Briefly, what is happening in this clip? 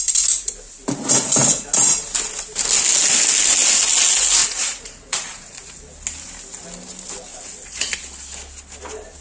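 Plastic stretch wrap and bubble wrap crinkling and rustling in irregular bursts as a packaged chassis kit is unwrapped and a paper sheet is handled.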